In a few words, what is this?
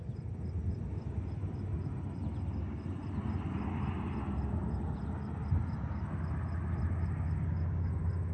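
insects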